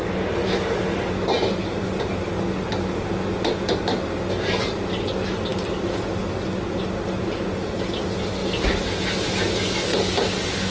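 Metal ladle clinking and scraping in a wok of simmering sauce, over a steady low kitchen hum; a louder hiss comes in about nine seconds in.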